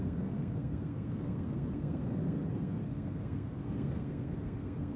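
Motorcycle engine held at full throttle at high road speed, a steady drone with wind rushing over the microphone.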